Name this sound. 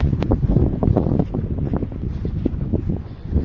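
wind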